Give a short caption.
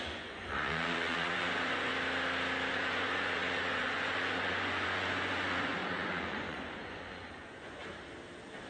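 Zenith 940 concrete paving block machine running in production.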